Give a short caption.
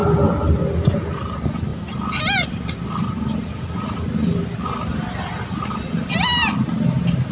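Mother cat purring softly.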